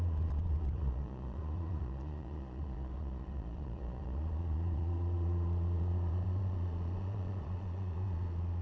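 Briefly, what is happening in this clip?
A classic Porsche 911's air-cooled flat-six engine is driven hard on track, heard from inside the cabin. It makes a loud, steady drone.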